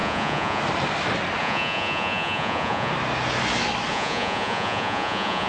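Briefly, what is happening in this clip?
Motor traffic passing close by on a road bridge: car and truck engines and tyre noise in a steady din.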